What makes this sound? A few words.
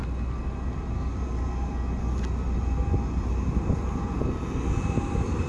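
aircraft engine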